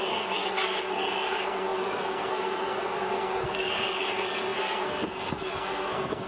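Steel-wire scourer making machine running: a steady mechanical hum with a constant tone, and a few faint clicks.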